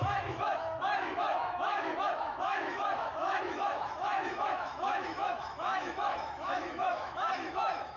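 Group of men chanting a devotional kirtan loudly in unison, in short rhythmic phrases about twice a second, over a steady percussion beat.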